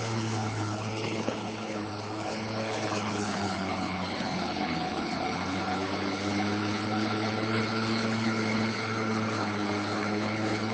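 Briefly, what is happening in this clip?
EGO 21-inch cordless electric self-propelled lawn mower running while cutting grass: a steady electric motor and blade hum over a rush of cut grass.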